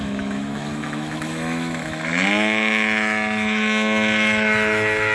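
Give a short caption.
Piped ZDZ 90 two-stroke gasoline engine turning a 28×9.5 propeller on a large model aerobatic plane in flight, its note bending up and down as it manoeuvres.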